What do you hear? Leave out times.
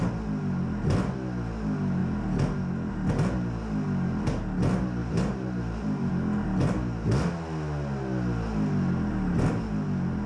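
Trials motorcycle engine running, the throttle blipped over and over so the revs keep rising and falling.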